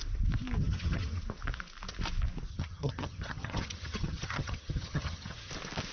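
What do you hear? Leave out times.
Footsteps on a dirt and rock hiking trail: many irregular short crunches and scuffs of shoes on soil and stone.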